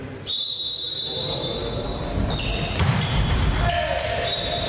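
Volleyball play in a sports hall: the ball struck with dull thuds about three seconds in, amid long high squeaks of sneakers on the wooden floor and some voices.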